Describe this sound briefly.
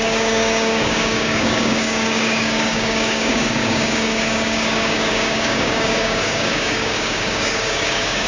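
Horizontal cardboard baler running: a steady machine hum from its electric motors and hydraulic pump, with several fixed tones over a constant rushing noise.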